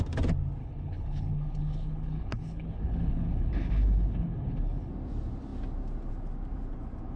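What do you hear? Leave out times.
A car's engine idling and creeping slowly forward, heard from inside the cabin as a steady low rumble with scattered clicks and knocks.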